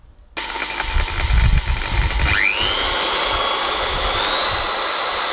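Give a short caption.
Electric drill with a thin bit pre-drilling pilot holes for hinge screws in wood.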